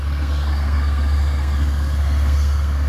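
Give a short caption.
Heavy articulated truck carrying an oversize load passing on the highway.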